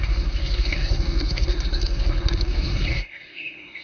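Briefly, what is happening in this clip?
A stream of thick liquid paint pouring and splattering, in three long stretches.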